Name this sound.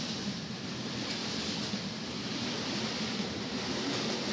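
train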